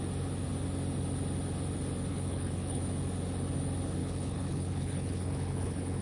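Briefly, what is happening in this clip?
Sonex light aircraft's engine and propeller running steadily at cruise, heard from inside the cockpit as an even low drone with no change in power.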